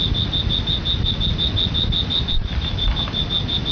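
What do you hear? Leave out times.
Steady high-pitched insect drone.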